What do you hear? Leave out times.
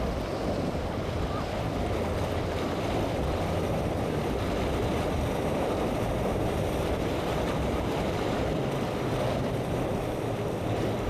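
Outboard motors of passing center-console boats running through choppy water, with waves and wind noise on the microphone.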